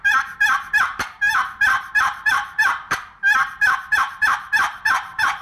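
Wooden box call played as a wild turkey hen: a fast run of sharp, smacked cutting notes with yelps mixed in, about four notes a second, broken by a short pause about three seconds in.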